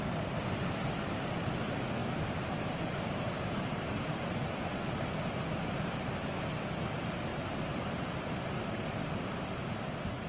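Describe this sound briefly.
Muddy flash-flood water rushing down a creek channel: a steady, loud rush of running water.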